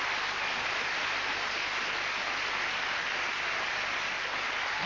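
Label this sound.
audience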